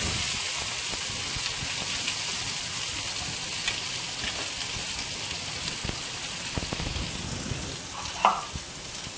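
Chopped small onions sizzling as they hit hot oil in a clay pot, the sizzle loudest as they go in and slowly dying down. A few light knocks sound over it.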